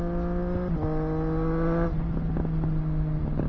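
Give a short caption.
2024 Triumph Street Triple RS's 765 cc inline-three running through a Zard titanium exhaust under way.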